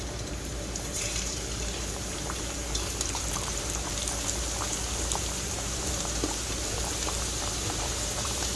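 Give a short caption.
Mini aloo samosas frying in medium-hot oil in a kadhai: steady bubbling and sizzling with many small crackles.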